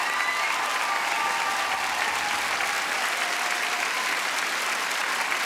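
Studio audience and judges applauding, a steady wash of clapping.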